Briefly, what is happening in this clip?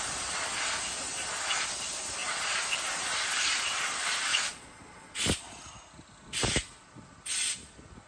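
Compressed-air blow gun blasting metal chips off a workpiece on a CNC machine table: a loud, steady hiss that cuts out briefly a few times as the trigger is released.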